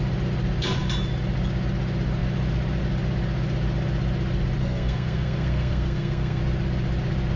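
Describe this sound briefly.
Ford E350 van engine idling steadily.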